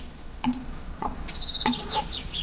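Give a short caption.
A wooden spatula scraping and knocking against a nonstick frying pan, several short strokes, as minced meat and onion are stirred and browned.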